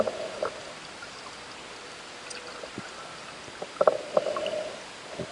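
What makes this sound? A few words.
underwater noise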